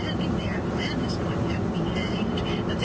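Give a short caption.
Steady road and tyre noise inside the cabin of a 2011 VW Tiguan SEL cruising at highway speed. The owner suspects its 18-inch wheels and low-profile 50-series tyres make it noisier. Talk from the car's audio runs underneath.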